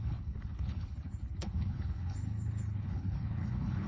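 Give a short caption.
Auto-rickshaw ride heard from inside the open cabin.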